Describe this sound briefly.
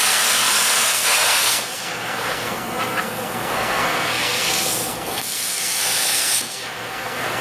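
A workshop tool working the portrait, giving a loud, steady hiss.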